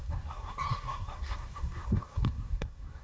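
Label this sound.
chicken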